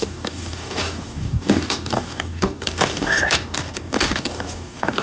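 Paperback workbooks being handled and slid into a clear plastic storage tote: paper rustling with scattered light taps and knocks against the plastic.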